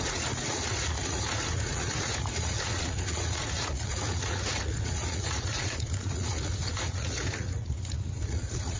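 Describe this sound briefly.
Liquid acrylic paint flung off a spinning pour painting and pattering onto plastic sheeting as many small splats.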